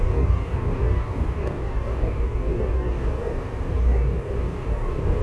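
Car wash machinery running: a loud, steady rumble with a hum, with one faint sharp click about one and a half seconds in.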